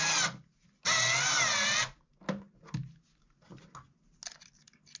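Wenn cordless electric screwdriver driving a T25 screw tight into the hardwood bench frame: two bursts of motor whir, the first cutting off about half a second in, the second lasting about a second, its pitch wavering under load. A few light clicks and taps of handling follow.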